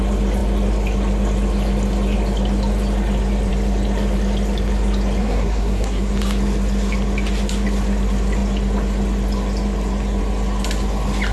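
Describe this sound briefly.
Reef aquarium's water circulation running: a steady trickle and splash of moving water over a constant low pump hum, with a few faint drip-like ticks.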